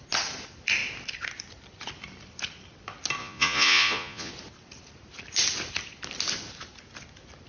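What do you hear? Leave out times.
Thick green slime being squeezed and stretched by hand, giving loud sharp pops and crackles at irregular intervals as air trapped in it bursts.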